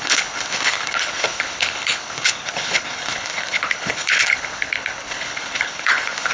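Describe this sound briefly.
Scattered small clicks and taps from small parts being handled on a tabletop.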